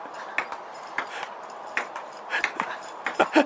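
Table-tennis ball clicking on the table and paddles, a few sharp hits a second at an uneven rally pace. A dog gives several short whines near the end.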